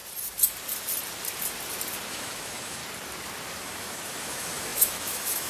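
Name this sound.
clinking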